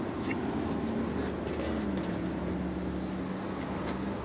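Packaged air conditioner running with a steady hum from its compressor and condenser fan. The three-phase compressor is wired out of phase, so it runs backwards and does not pump. A tone in the hum slides lower about two seconds in.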